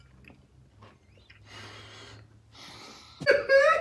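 Mostly quiet, with a few faint breaths from a man chewing a mouthful. Near the end comes a short, high-pitched vocal exclamation.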